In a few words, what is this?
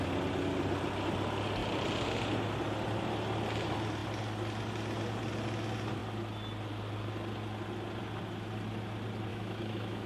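vehicle engine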